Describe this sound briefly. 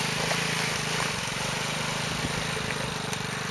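Small youth ATV engine running steadily as the quad drives through shallow muddy puddles on grass, with water splashing under the wheels.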